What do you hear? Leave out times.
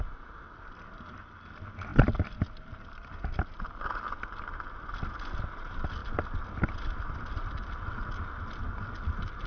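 Electric scooter ridden along a rough tarmac path: low wind buffeting and tyre rumble.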